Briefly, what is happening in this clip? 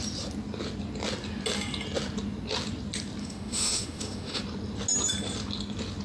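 Close-miked eating sounds: wet chewing and crunching of noodles and a cucumber slice, with a metal fork clicking and scraping against a ceramic plate now and then. A faint steady hum runs underneath.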